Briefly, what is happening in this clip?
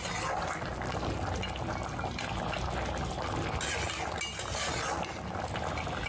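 Mustard-paste curry simmering and bubbling in a metal kadai while a metal spatula stirs it, scraping and clinking against the pan again and again.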